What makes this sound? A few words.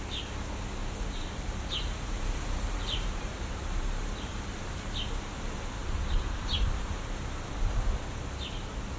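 bird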